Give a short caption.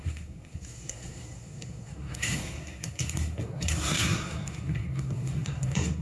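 Handling noise from a disassembled electric drill: scattered clicks and knocks of its plastic housing and metal gear and armature parts being moved on a workbench.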